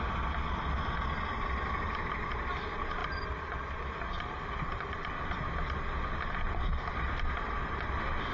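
Bicycle riding over city pavement, heard from a helmet-mounted camera: steady low rumble of tyres and wind on the microphone, with scattered small clicks and rattles and a few louder bumps near the end.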